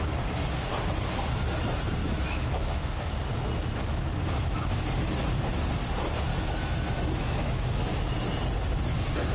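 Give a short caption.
Kominato Railway diesel railcar running along the line, heard from inside the car: a steady, unbroken rumble of engine and wheels on rails.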